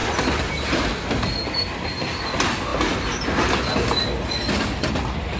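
Freight train cars rolling past at close range: a steady rumble of wheels on rail with scattered clacks as the wheels cross rail joints.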